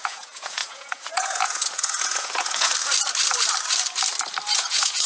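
Tarpaulin and camouflage netting rustling and crinkling as a player pushes through them, with irregular sharp clicks and snaps several times a second.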